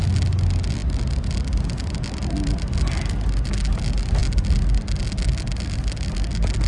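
A 1996 Chevrolet Impala SS's 5.7-litre LT1 V8 and road noise heard from inside the cabin: a steady low rumble with many small crackles over it.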